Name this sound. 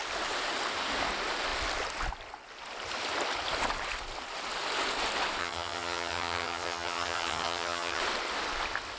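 waves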